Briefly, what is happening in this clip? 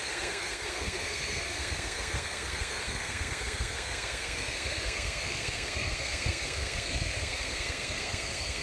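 Steady rushing water, an even hiss.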